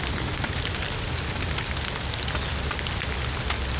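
Light rain pattering: irregular sharp drop ticks, a few a second, over a steady hiss, with a steady low rumble underneath.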